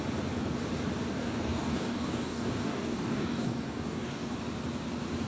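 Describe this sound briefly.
A river passenger launch under way at speed: the steady rush of its churning wake water mixed with the continuous hum of its engine.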